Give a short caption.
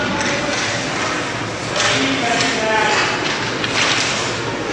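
Youth ice hockey play in an indoor rink: repeated sharp clacks and knocks of sticks and puck on the ice, with voices shouting, echoing around the arena.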